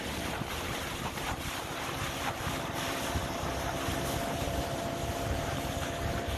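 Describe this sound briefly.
Small speedboat's engine running steadily under way, with wind buffeting the microphone and water rushing past the hull.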